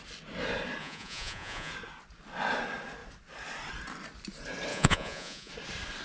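Heavy breathing of a climber working up a narrow sandstone chimney, a breath roughly every second, with one sharp click a little after four and a half seconds in.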